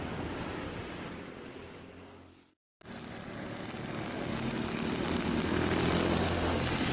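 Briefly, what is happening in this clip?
Jakarta–Bandung high-speed inspection train running past at speed, its rushing noise fading away.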